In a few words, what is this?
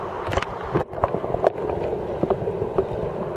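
kayak splashing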